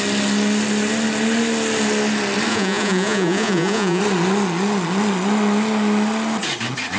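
Pro stock diesel engine of a Dodge pickup pulling truck running at full throttle under the load of a pulling sled. Its pitch holds steady at first, then wavers up and down about twice a second, and about six and a half seconds in it drops off sharply as the pull ends.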